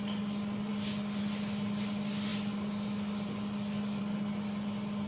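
A steady low hum, with faint strokes of a marker drawing on a whiteboard about a second in and again near the middle.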